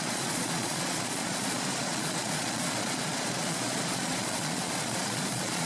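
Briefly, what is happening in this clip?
Small mountain waterfalls cascading over rock: a loud, steady rush of falling water. The level dips or shifts slightly a few times.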